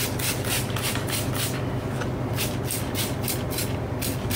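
Hand trigger spray bottle pumped in quick succession, about four sprays a second with a short break about two seconds in, misting fresh flowers with a moisture-sealing finishing solution.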